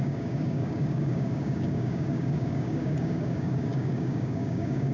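Jet airliner cabin noise in flight: a steady, loud low rumble of the engines and airflow heard from a window seat.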